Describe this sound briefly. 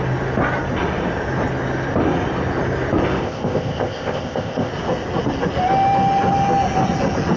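00 gauge model trains running on the layout's track, wheels clicking over the rail joints.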